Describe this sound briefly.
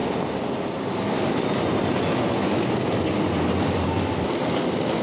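A Budapest tram running along its line, heard from inside the car: a steady rumble of wheels on the rails, with thin whining tones that drift slowly in pitch.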